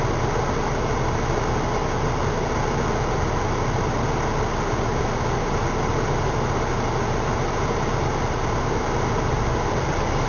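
A 4x4's engine and drivetrain running steadily at low speed, heard from inside the cab, with tyre and rough-track noise. It is loud throughout, with no single knock or bang.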